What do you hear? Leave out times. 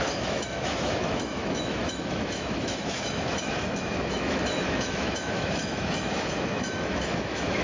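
Freight train of covered hopper wagons rolling steadily past at close range, wheels clattering over the rails. A thin high whistle from the running gear comes and goes on top.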